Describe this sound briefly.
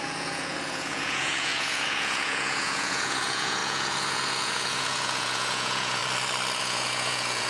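Massey Ferguson tractor's diesel engine running hard and steadily under heavy load as it drags a weight-transfer pulling sled.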